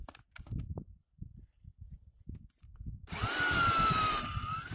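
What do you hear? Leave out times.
Handheld electric mortar mixer fitted with an auger bit.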